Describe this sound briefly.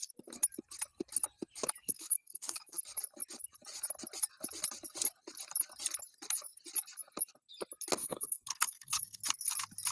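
Raw potatoes pushed again and again across the metal blade of a wooden hand slicer, a fast run of scraping clicks, with bangles jingling along.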